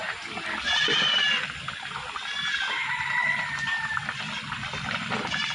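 An animal calling: a few short, high, wavering cries about half a second in and again around two and a half seconds in, with faint clinks of a steel ladle against a steel bowl.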